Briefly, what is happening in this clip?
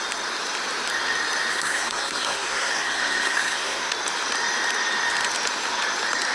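Night nature ambience.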